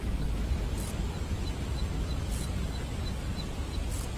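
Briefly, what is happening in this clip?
Steady hiss of background noise.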